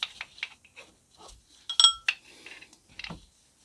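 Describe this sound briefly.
Scattered metallic clinks and taps of a T50 Torx bit and tool against engine parts, with rustling of gloved hands, as it is groped into place on the drive belt tensioner bolt of a Ford 2.0 TDCi engine. A few of the clinks ring briefly.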